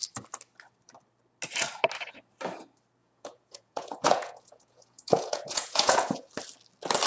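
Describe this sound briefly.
Trading-card blaster box being torn open and foil card packs crinkling as they are handled: irregular bursts of tearing and crinkling.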